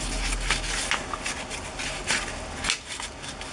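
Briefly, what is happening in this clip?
Hands handling and tearing a sheet of patterned scrapbook paper: an irregular run of short rustles and rips of paper against a cutting mat.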